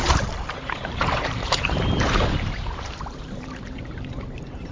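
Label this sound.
kayak paddling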